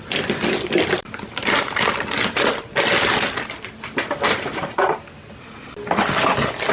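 Packaging being handled during an unboxing: a plastic table deck lifted out of a styrofoam insert in a cardboard box, giving irregular clicks, knocks and rustles of plastic against foam and cardboard. A short lull comes about three-quarters through, then more rustling as a hand reaches into the foam.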